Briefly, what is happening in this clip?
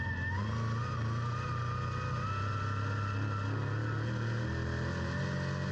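Onboard sound of a dirt-track race car's engine on a qualifying lap, running hard with its pitch rising and falling through the corners.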